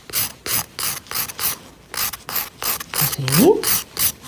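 Nail file rasping back and forth over a gel nail in quick, even strokes, about three a second, the fine 180-grit side of a 100/180 file taking down the gel's surface and curve.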